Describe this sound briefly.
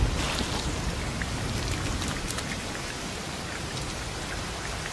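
Steady rain.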